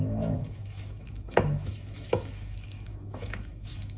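Metal spoon stirring a thick chili-paste sauce in a ceramic bowl, a soft wet scraping broken by two sharp clinks of the spoon against the bowl about a second and a half and two and a half seconds in.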